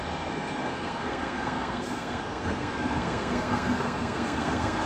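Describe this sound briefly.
Express train passenger coaches passing close by at speed.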